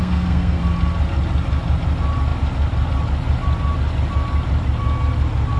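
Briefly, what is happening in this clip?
Heavy diesel machinery running with a steady, pulsing low rumble.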